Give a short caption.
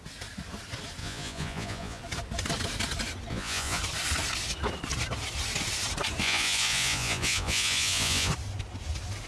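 Hands smearing and scraping wet mud plaster: a dense, rough rasping with many small scrapes and slaps.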